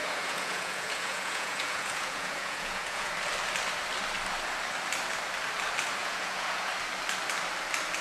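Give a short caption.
H0-scale model train with DR double-deck coaches running on the layout's track.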